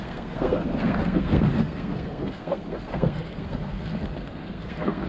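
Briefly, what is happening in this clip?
Sea water slapping and lapping against the side of a small boat, with wind buffeting the microphone.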